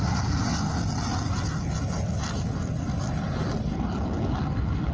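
Sukhoi Su-30MKM fighter's twin AL-31FP turbofan jet engines at high power as the jet climbs away: loud, steady jet noise, heaviest in the deep low end.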